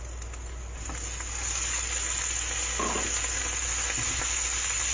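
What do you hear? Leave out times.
Food sizzling in a frying pan on a gas stove while a wooden spatula stirs and scrapes against the pan.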